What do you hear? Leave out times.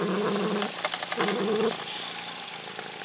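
Domestic cats purring while crunching dry kibble from a bowl.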